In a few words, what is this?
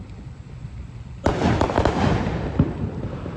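fireworks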